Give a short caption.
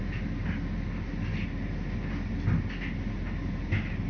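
Hotpoint Aquarius TCL770G condenser tumble dryer running in its cool tumble phase: a steady hum from the motor and turning drum.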